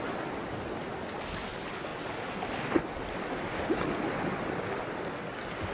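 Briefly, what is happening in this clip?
Choppy harbour sea washing and lapping, with wind on the microphone and a few short, sharp taps.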